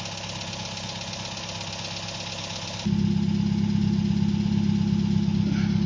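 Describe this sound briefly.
A 1955 Nash Metropolitan's small Austin-built four-cylinder engine idling steadily, heard at the open engine bay.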